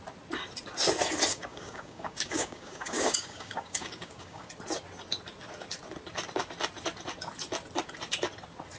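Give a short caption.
A woman slurping and chewing a mouthful of hot dry noodles, with chopsticks clicking against the plate.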